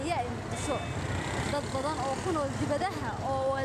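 People's voices, with a voice holding a note near the end, over a steady low rumble.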